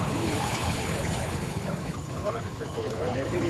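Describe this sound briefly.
Indistinct voices of people talking over a steady low rumble.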